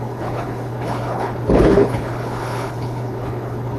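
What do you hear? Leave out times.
Large cardboard TV box being handled and shifted.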